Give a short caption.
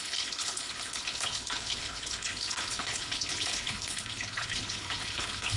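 Meatball and vegetable skewers frying in hot olive oil in a non-stick pan.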